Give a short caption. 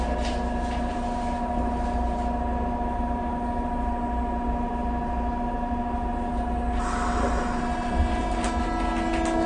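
Tokyo Metro 8000 series armature-chopper train heard from inside, standing with a steady hum of several electrical tones.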